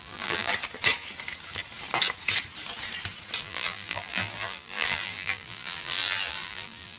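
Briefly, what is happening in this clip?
Die-cut pieces of a cardboard 3D puzzle being pressed and popped out of their sheet.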